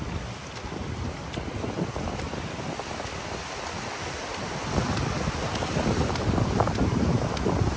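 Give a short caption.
Wind buffeting the microphone over the steady wash of small surf waves in shallow sea water.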